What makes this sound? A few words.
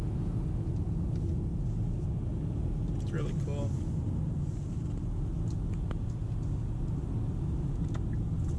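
car interior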